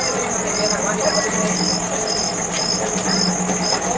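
Crickets chirping: a short high chirp repeating about twice a second over a steady high trill, with a faint low hum underneath.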